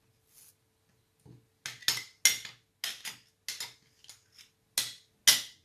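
Small fluted metal tartlet tins clinking as they are pulled off a stack and set down on a glass countertop: a couple of faint taps, then about eight sharp clinks over the last four seconds.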